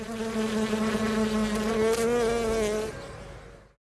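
A steady, evenly pitched buzz, with a slight waver in pitch about two seconds in, fading out over the last second.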